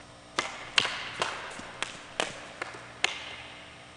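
Hockey stick striking a puck on the ice: about eight sharp clacks, roughly one every half second, each ringing out in the echo of the arena. The loudest comes about a second in.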